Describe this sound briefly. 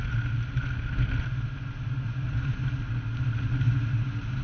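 Steady low rumble of a car driving on a gravel road, heard from a camera fixed to the outside of the car, tyre, engine and wind noise together.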